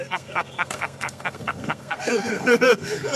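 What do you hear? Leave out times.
Men laughing hard: rapid ha-ha-ha bursts, breaking into a stretch of breathy, clicking wheezes.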